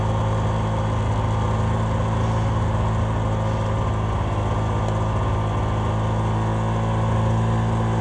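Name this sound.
snowmobile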